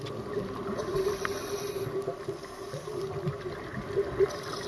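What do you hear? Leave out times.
Scuba diving gear underwater.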